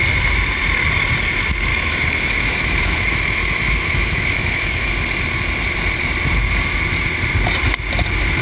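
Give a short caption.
Racing kart engine running steadily at speed, heard from the driver's seat with heavy wind rumble on the microphone.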